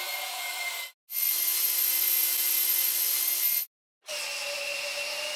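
Cordless drill running steadily as it drives the welding table's elevation system through reduction gearing, chains and screw shafts, with a steady whine over the motor noise. It comes in three stretches, each cut off abruptly.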